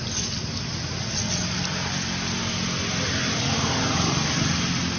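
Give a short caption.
Steady low engine hum, like a motor vehicle running nearby.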